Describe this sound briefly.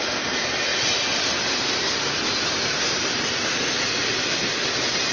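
Double-stack intermodal container cars rolling past on the rails, a steady rumble and rattle of steel wheels.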